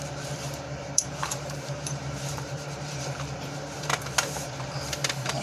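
Small metal pocket items clicking and clinking lightly as they are handled and put away, with a few sharp clicks over a steady low hum.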